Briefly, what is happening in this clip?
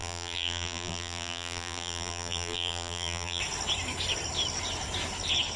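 Insects trilling steadily at a high pitch, with many short, quick chirps scattered throughout.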